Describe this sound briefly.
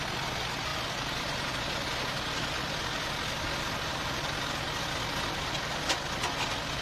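An engine running steadily as it drives a belt-driven irrigation water pump.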